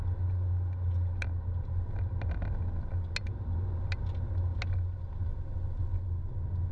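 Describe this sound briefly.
Porsche 997 driving, heard from inside the cabin: a loud, steady low drone of its flat-six engine and the road, with scattered sharp clicks.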